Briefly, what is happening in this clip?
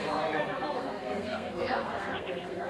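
Chatter of many people talking at once in several small groups, voices overlapping in a steady babble, with one woman's voice nearer than the rest.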